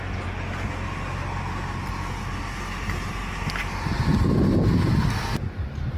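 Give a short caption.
Heavy diesel truck engine running steadily with a low, even hum.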